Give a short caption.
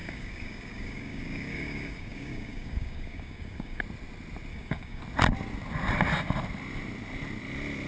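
Dirt bike engine coming up the trail toward the listener.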